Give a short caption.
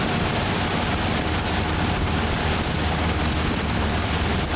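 Motorboat engine running steadily at towing speed, with the rush of wind on the microphone and the churning wake behind the boat.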